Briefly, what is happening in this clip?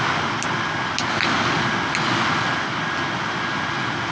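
Steady room noise in a quiet lecture room.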